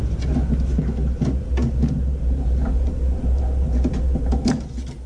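Plastic front cover of a NAS enclosure being handled and pulled off, with scattered light clicks and knocks, a cluster of them near the end, over a steady low rumble.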